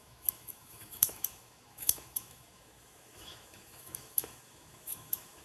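Small scissors snipping through a fashion doll's hair: a dozen or so sharp, irregular snips, with a short pause about halfway through.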